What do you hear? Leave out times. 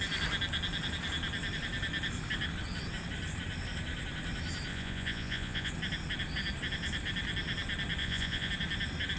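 Night chorus of frogs.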